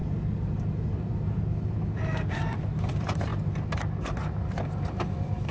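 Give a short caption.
Vehicle's engine and road noise heard inside the cab while driving, a steady low drone.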